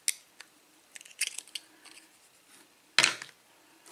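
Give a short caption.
Small metal tool clicking and scraping against a lock cylinder's plug and retaining clip as the clip is worked off, in scattered sharp ticks.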